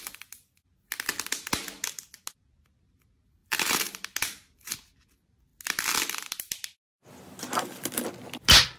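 Hands squeezing and pressing crunchy slime and cracking clay: a series of short crackling, crunching bursts with silent gaps between. Near the end come two sharp pops and then a louder, longer crunch.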